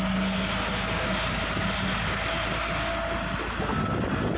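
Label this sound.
engine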